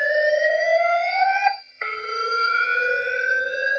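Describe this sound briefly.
Siemens MXLV voice evacuation panel sounding the slow whoop evacuation tone through a Pyrotronics speaker strobe.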